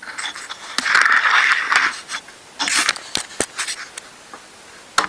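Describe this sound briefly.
Camera handling noise as the camera is picked up and moved.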